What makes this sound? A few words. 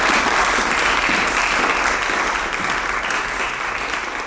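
applause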